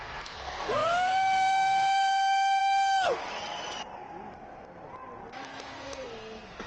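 A loud horn held for about two and a half seconds, its pitch sliding up as it starts and dropping away as it stops, sounding the start of a round; a crowd cheers around it.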